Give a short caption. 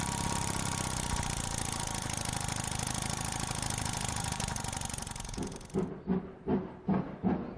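Steam hissing steadily from a running RW-BL1K single-cylinder live steam engine and its boiler.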